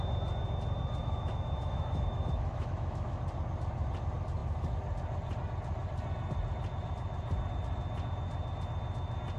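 Diesel semi-truck engine idling steadily just after being started, with a steady high-pitched warning tone sounding for about two and a half seconds and again from about six seconds in.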